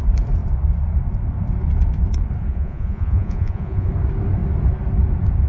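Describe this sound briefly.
Car driving at freeway speed, heard from inside the cabin: a steady low rumble of road noise.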